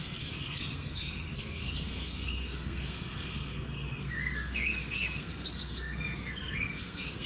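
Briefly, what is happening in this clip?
Several songbirds calling and singing at once, a dense, overlapping chorus of quick chirps and short down-slurred notes, over a faint steady low rumble.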